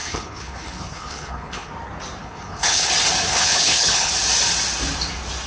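Gas cooker burner turned on about halfway in, its flame hissing steadily.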